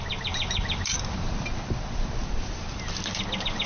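A songbird trilling twice, each trill a rapid run of short, evenly spaced chirps at about ten a second. There is one short sharp sound about a second in.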